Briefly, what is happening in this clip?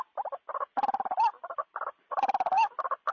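White-breasted waterhen (ruak-ruak) lure call, a fast run of loud, harsh repeated call notes.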